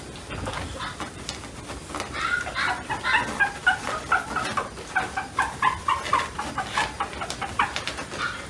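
Young Maltese puppies giving a rapid run of short, high-pitched squeaks and whimpers, several a second, starting about two seconds in.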